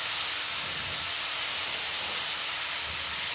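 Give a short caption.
Iwata AirGunsa spray gun with a 1.3 mm nozzle hissing steadily as compressed air atomizes clear coat.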